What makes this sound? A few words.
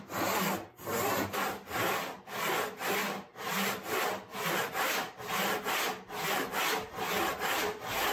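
hand saw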